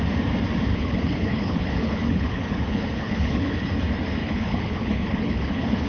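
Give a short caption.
Covered hopper wagons of a long freight train rolling past close by: a steady rumble of steel wheels on the rails, with a steady high whine running through it.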